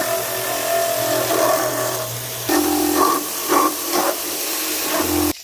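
Handheld electric power tool's motor running steadily, then dropping in pitch about two and a half seconds in as it takes load on a plastic milk crate, and stopping suddenly near the end.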